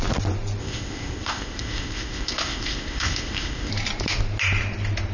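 A metal spoon clinking and scraping against a steel bowl while sliced potatoes and onions are stirred into a thick chickpea-flour batter, in irregular sharp clicks.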